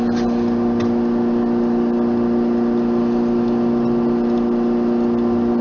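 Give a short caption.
Hydraulic oil pump on a 1968 Ohmiya OC-18 centerless grinder running with a steady electric hum, the grinding wheel not yet started.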